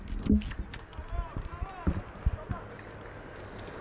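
Pitch-side sound of a five-a-side football match on artificial turf: a few dull thumps of the ball being kicked, the loudest about half a second in, with distant shouts from players.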